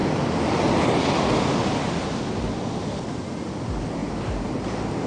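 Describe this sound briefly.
Surf breaking on a sandy beach.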